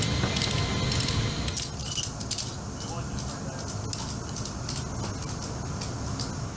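Metal ratchet buckles on cargo restraint straps clicking and rattling as they are worked and tightened: many short, irregular clicks over a steady low hum.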